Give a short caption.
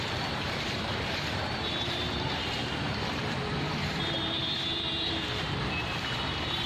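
Steady noise of traffic on a flooded road mixed with the splashing of feet wading through shallow floodwater, with a few faint short tones through it.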